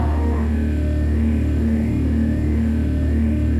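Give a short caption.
A small motorboat's engine running steadily under way.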